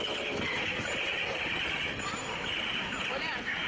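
Live sound of an outdoor laser tag game as players rush out from cover: a loud, dense commotion with a steady high-pitched noise over it and faint voices.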